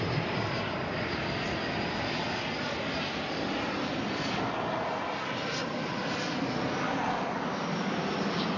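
Military fighter jet flying overhead: a steady jet engine noise with a thin high whine, which cuts off abruptly near the end.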